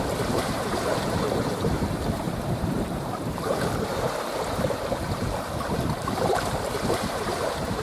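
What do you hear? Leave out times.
Wind noise on the microphone over small waves washing onto a sandy beach, with a few short louder gusts.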